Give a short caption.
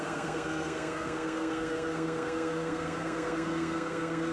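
Hakone Tozan Railway Moha 1-type electric car running downhill, heard from inside near the gangway: the steady whine of its nose-suspended (tsurikake) traction motors and gears, several held tones over running noise.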